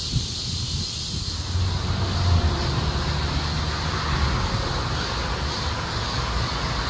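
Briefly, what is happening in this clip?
Cicadas buzzing in a steady, high-pitched chorus, with a low rumble of street traffic underneath.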